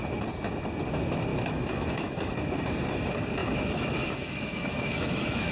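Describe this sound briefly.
An R142A subway train accelerating out of the station. Its electric propulsion whine rises in several pitches at once as it pulls away.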